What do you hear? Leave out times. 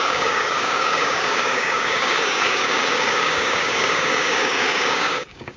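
Handheld hair dryer blowing steadily, aimed at an iPad's screen to soften the glue that holds it.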